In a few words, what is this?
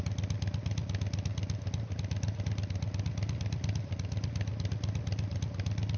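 motorcycle engine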